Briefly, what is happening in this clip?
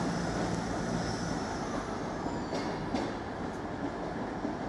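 Class 158 and Class 159 diesel multiple units pulling away.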